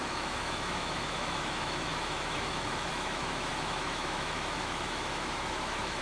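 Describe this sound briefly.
Heavy truck engine running steadily, most likely the crane truck's diesel working the crane.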